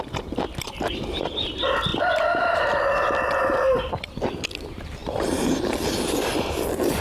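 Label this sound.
rooster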